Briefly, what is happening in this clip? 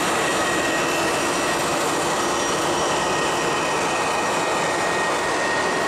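Twin rear-mounted turbofan engines of a Bombardier Global business jet on its landing roll. The jet noise is loud and steady.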